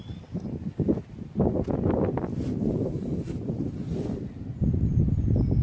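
Wind buffeting the handheld camera's microphone as a low, steady rumble, with a few soft thumps of footsteps through long grass as the camera-holder walks.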